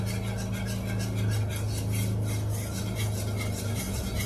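Wire whisk scraping and clinking against a pan in rapid, even strokes as it stirs a thickening white sauce, over a steady low hum.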